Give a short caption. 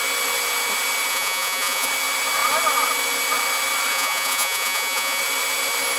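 Creality Halot-Mage 8K resin 3D printer running a print: a steady fan hum with a thin whine.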